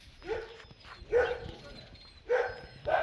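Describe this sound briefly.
A dog barking again and again, short barks coming in runs with brief pauses between them.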